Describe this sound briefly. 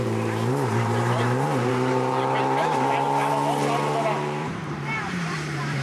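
Volkswagen Golf rally cars' engines revving hard, the pitch climbing through each gear and dropping sharply at every shift, several cars heard in turn.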